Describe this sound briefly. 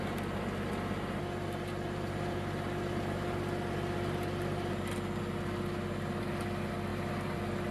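Tractor engine running steadily under load, powering a hydraulic skidding winch that is hauling a chained Douglas fir log in on its steel cable.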